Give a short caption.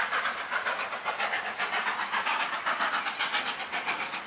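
GWR Castle class four-cylinder 4-6-0 steam locomotive 5029 Nunney Castle working hard up a climb, hauling its train.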